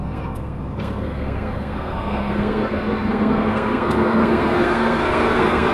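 Diesel pickup truck towing a loaded trailer: a steady engine drone with tyre and road noise. The noise grows a little louder about two seconds in, heard through the open cab window.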